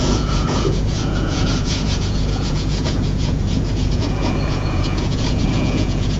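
Watercolour brush rubbing and dabbing on watercolour paper: faint, quick, repeated strokes that thin out near the end.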